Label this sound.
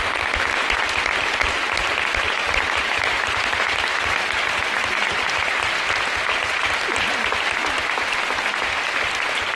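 applause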